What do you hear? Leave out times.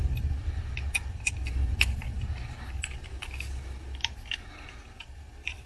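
Small steel bolts and an Allen key clicking and ticking against a metal bracket and aluminium housing as the bolts are fitted and screwed in by hand: irregular light metallic clicks over a low steady hum.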